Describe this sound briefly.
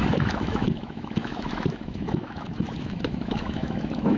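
Footsteps wading through shallow seawater.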